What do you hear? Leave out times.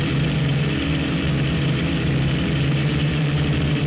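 Blade mQX micro quadcopter's electric motors and propellers running in flight right beside the onboard camera, several steady tones that drift up and down in pitch as the motor speeds change.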